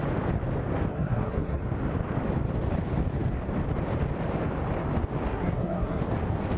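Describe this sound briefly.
Steady, loud wind buffeting the microphone of a camera on a moving motorcycle, with rumbling ride noise underneath.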